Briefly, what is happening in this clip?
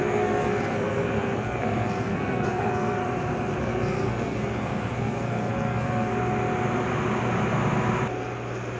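Floating crane machinery running under load during coal loading: a steady din of engine and winch noise with a low hum and a faint whine that wavers in pitch.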